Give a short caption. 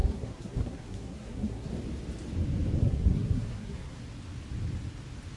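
Thunder rolling over steady rain. Long low rumbles build up early.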